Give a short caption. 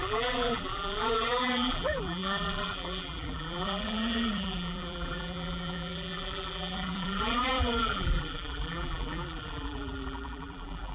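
Snowmobile engine revving up and down while the sled is ridden through deep powder.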